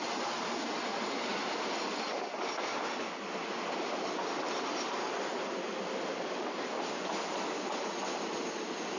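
Railway passenger carriages rolling past at close range as the train pulls into the station: a steady rumble of wheels on rail, with quick clacks from the rail joints from about a quarter of the way in.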